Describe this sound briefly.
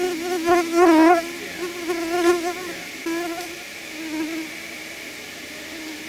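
A flying insect buzzing close past the microphone, a wavering buzz that swells and fades as it circles.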